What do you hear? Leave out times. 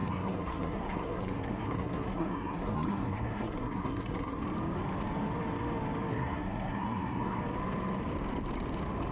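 Sprintcar's methanol-fuelled V8 at race pace, heard loud from on board the car, its revs rising and falling in a continuous wavering pitch as it is driven through the turns of a dirt oval.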